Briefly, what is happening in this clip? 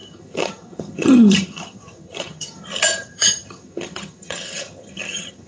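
Close-up eating: a metal spoon clinking and scraping against a glass bowl, with chewing and mouth sounds as chana chatpate is eaten. The clinks come irregularly, some ringing briefly.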